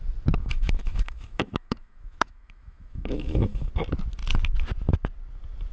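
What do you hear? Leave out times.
A screwdriver and a circuit card being handled and worked: a quick run of sharp clicks and knocks.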